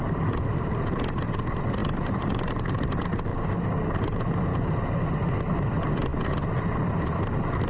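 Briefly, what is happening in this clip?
Sand rail's engine running steadily under load while driving over sand dunes, its note shifting up and down slightly as the throttle changes.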